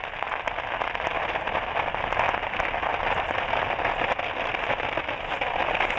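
Burning fireworks stock crackling: a dense, steady patter of many small pops and cracks, with no break.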